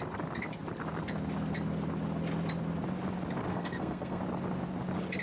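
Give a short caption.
Supercharged GM 3800 V6 (L67) of a Pontiac Fiero race car running at steady cruising speed, its engine note shifting slightly in pitch a couple of times. Heard from the cockpit with no windshield, with wind rushing over the microphone.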